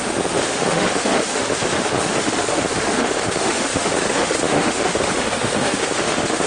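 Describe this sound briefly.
Piromax PXB3907 Kinetic 100-shot fireworks cake firing.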